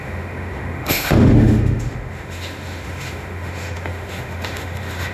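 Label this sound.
sewing machine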